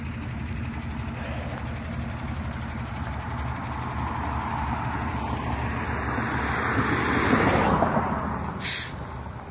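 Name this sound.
truck engine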